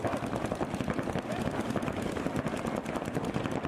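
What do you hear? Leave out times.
Several paintball markers firing rapid, overlapping strings of shots.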